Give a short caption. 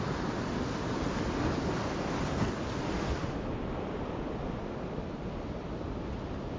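Ocean surf washing in steadily, with wind rumbling on the microphone.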